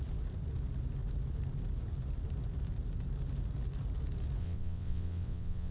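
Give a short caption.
Hurricane winds blowing across a camcorder microphone, a loud, steady low rumble with rain mixed in.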